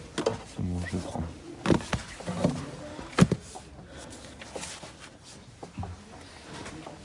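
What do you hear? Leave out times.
Old books being handled: pages turning and books being shifted, with sharp knocks and clicks.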